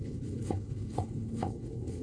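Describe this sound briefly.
Broad kitchen knife chopping vegetables on a wooden cutting board: runs of quick, sharp knocks with short pauses between.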